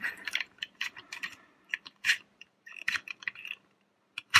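Extendable plastic ladder of a Motor Max toy fire engine being pulled out by hand: a string of small plastic clicks and scrapes as the sections slide, with short pauses, and a louder cluster of clicks near the end.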